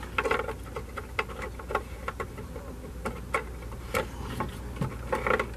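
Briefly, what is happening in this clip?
Hands working at a truck's door: scattered light clicks, taps and rustles of plastic door trim and wiring while a tow mirror is fitted, over a faint low hum.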